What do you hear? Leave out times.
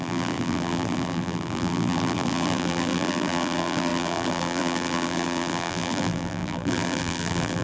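Pulling truck's engine running hard at high revs under heavy load as the pickup drags a weight-transfer sled, its pitch wavering up and down.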